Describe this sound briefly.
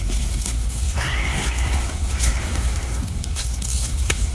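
A cloth snake bag being handled as its knotted neck is picked open: fabric rustling and rubbing in short patches, with scattered small clicks, over a steady low hum.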